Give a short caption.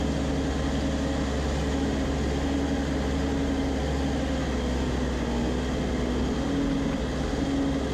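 New Holland B95 backhoe loader's diesel engine running steadily under load while the machine drives with a full front bucket of dirt.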